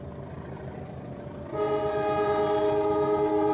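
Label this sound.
train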